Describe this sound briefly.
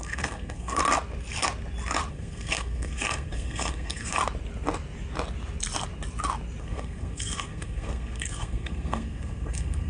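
A person biting and chewing dry, hard chunks of edible clay close to the microphone.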